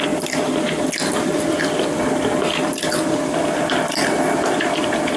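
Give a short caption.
Close eating sounds: a person biting and chewing grilled whole chicken, with scattered small clicks of a fork and plate.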